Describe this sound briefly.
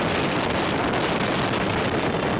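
Loud, steady wind rushing over the microphone of a phone carried on a moving motorcycle, mixed with the motorcycle's running engine.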